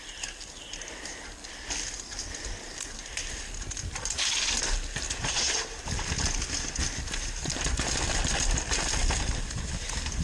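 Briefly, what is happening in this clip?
Downhill mountain bike ridden fast over brick paving, with a continuous low tyre rumble and frequent rattles and knocks from the bike.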